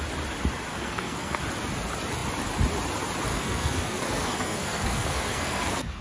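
Mountain stream rushing over rocks: a steady hiss of running water with a couple of short knocks. It cuts off suddenly about six seconds in, leaving a quieter, uneven low rumble.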